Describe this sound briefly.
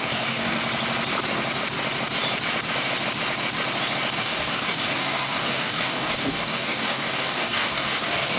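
Villiers Mk10 two-stroke engine being spun over at the flywheel.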